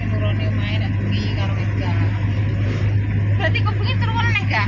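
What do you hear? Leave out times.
Steady low drone of a moving car, engine and road noise heard from inside the cabin, with people's voices talking over it.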